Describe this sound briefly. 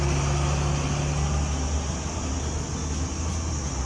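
Road traffic: a vehicle passing.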